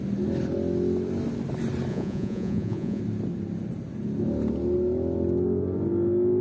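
Ford Mustang GT's 5.0 V8 engine heard from inside the cabin while driving. Its note runs steadily, then rises gently from about two-thirds of the way in as the car picks up speed.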